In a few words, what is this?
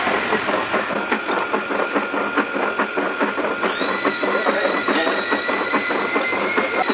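lathe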